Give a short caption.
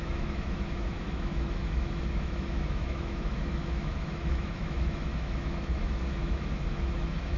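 Steady cabin rumble of a Boeing 737-800 taxiing after landing, its CFM56-7B engines at idle, with a steady low hum running under it.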